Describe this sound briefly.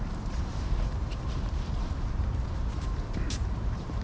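Steady low rumble of city street noise, with a few faint, scattered light clicks.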